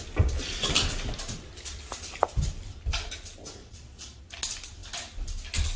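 Soft rustling and handling of a fabric-wrapped plush toy being unrolled from its blanket, with scattered light taps, and a couple of brief faint squeaks a little over two seconds in.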